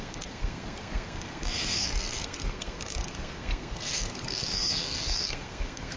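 Spinning reel being cranked by hand: a light mechanical whirr from the reel's gears and rotor. It comes in two runs, about one and a half seconds in and again from about three and a half to five and a half seconds in.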